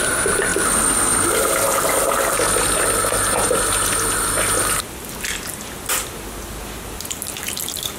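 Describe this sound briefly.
Pot of goulash soup simmering, small bubbling pops over a steady faint hum.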